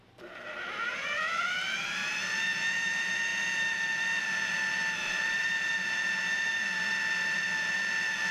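Food processor switched on about half a second in, its motor whining up to speed over a couple of seconds and then running steadily as it purées a chickpea and tahini hummus.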